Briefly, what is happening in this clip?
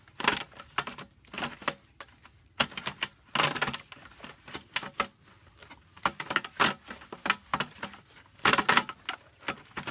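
Hard plastic parts clicking and knocking together as a corrugated plastic pipe, PVC fittings and a plastic bottle are handled and fitted into a plastic container, in irregular clusters of sharp clicks.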